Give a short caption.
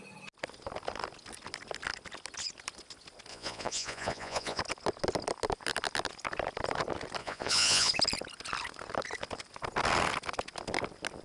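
Hand-tool work on a wooden boat hull: irregular knocks, clatter and scraping of tools against wood, with a few louder scrapes, over a faint steady high tone.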